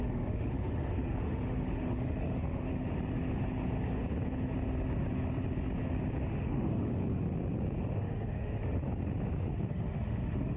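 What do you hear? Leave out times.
BMW R 1250 GS Adventure Rally's boxer-twin engine running at road speed under heavy wind rush over the microphone.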